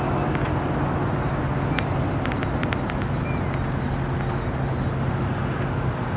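Steady low rumble of distant road traffic, with faint, brief high chirps of small birds scattered through the first half.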